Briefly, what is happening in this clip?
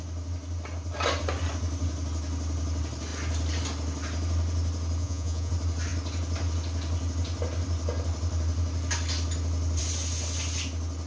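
Stihl 070 two-stroke chainsaw engine idling steadily, with several loud bursts of hissing over it.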